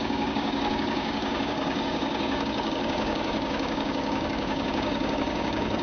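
Electric sewing machine running steadily at speed, its needle stitching through white sailcloth canvas with a fast, even mechanical clatter.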